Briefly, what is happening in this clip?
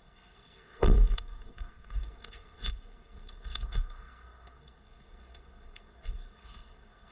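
Scattered clicks and light knocking.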